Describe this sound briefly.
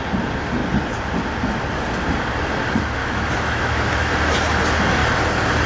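KiHa 110-series diesel railcar running into the station platform.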